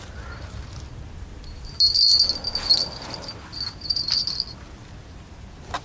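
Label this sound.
bite alarm bell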